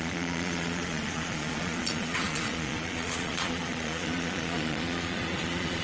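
Diesel engine of a JCB Loadall telehandler running steadily, with two short sharp knocks about two and three and a half seconds in.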